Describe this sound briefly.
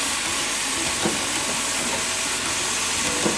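Automatic chemical-anchor assembly machine running: a steady loud hiss with irregular clicks and knocks from its air-driven actuators, and a low hum that comes and goes.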